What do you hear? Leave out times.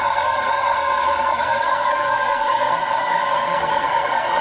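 Model train running along layout track behind two model Amtrak P42 diesel locomotives: a steady mechanical hum with whining tones from the motors and wheels, slowly growing louder as the locomotives draw nearer.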